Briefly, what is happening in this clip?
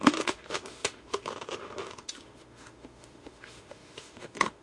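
Disposable plastic food packaging being handled: scattered clicks and rustles of clear lids and takeaway trays.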